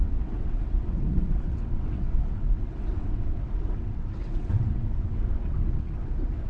Sang Jung-do disused ferry wharf - Sang Jung-do disused ferry wharf （상中島 부두）
these small islands in Chuncheon lake arenow connected by a new bridge system...the former ferry services have been made redundant...one passenger ferry remains tethered to this wharf...recorded first from ferry side then from the boat side...some turbulence in the recording, nonetheless the low frequency knocking of the boat and pier are of interest...
17 March 2019, 15:00